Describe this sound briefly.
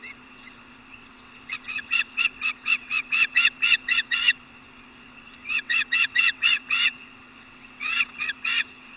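Ospreys calling.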